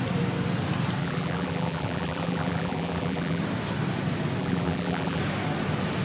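Steady outdoor background with a constant low rumble, and a few faint, short, high chirps, about one every two seconds.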